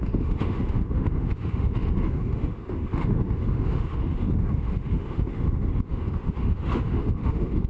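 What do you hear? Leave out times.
Heavy wind rumble on the microphone of a camera mounted on a racing sailing dinghy under way, over the rush of water and spray along the hull, with occasional short knocks.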